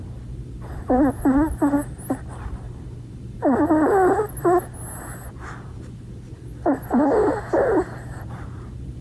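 Small long-haired dog vocalizing in three short whines whose pitch wavers up and down, about a second each.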